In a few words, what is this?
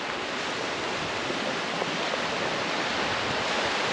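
surf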